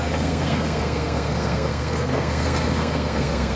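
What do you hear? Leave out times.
Caterpillar D7G crawler bulldozer's diesel engine running steadily at close range.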